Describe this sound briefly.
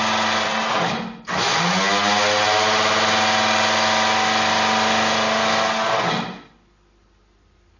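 Small electric kitchen grinder running in long pulses, grinding eggshells into powder.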